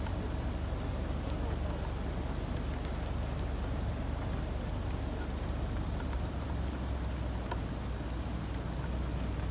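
Steady hurricane rain falling on a car, heard from inside, with a low rumble underneath and a single sharp click about seven and a half seconds in.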